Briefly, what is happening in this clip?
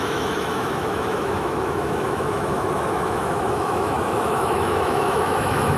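Boeing 737-800's twin CFM56-7B turbofan engines at taxi power: a steady jet whine over a rushing rumble, growing louder as the airliner taxis past close by.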